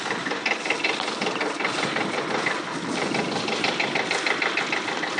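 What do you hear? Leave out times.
An engine running steadily with a fast, even pulsing.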